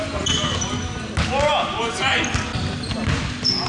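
Basketball bouncing on a hardwood gym floor, with a few short high sneaker squeaks and players' voices in the large hall.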